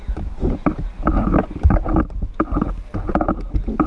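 Handling noise of a GoPro camera in its waterproof housing as it is carried: a steady low rumble with irregular knocks and rubbing from the housing.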